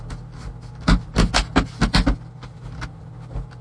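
Plastic LCD bezel of a Dell Latitude E5570 laptop being pressed onto the screen lid, its clips snapping into place. There is a sharp click right at the start, then a quick run of six or so clicks about a second in.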